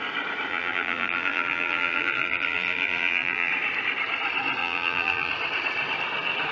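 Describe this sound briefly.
G scale model diesel locomotives hauling a train of hopper cars along garden track: a steady mechanical running sound that swells.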